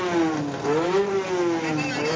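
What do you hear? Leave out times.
Engine of a rally-raid competition vehicle being revved, its pitch rising and falling in several waves.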